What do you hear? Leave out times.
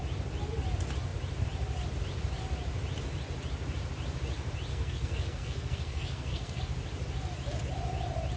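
Birds calling.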